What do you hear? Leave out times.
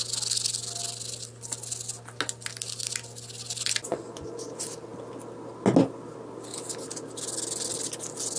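Power drill spinning a foam polishing pad against a clear plastic part.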